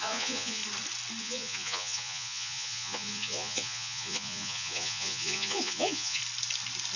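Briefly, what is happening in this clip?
Battered squid rings (calamari) deep-frying in hot oil in a pan: a steady dense sizzle and crackle, with clicks of metal tongs as the rings are moved about in the oil.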